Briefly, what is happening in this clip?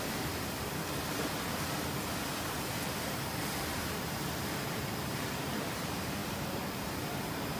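Four-layer bubble wrap insulation film machine running: a steady, even rush of machine noise with a faint, thin, high whine.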